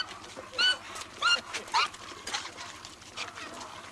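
A pig squealing while held down for slaughter: four loud, short, high-pitched squeals in the first two seconds, then weaker, ragged cries.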